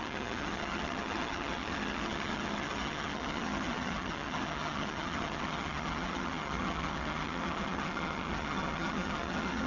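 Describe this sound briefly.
Transport for Wales Class 175 diesel multiple unit running past close by, a steady loud rumble of engines and wheels.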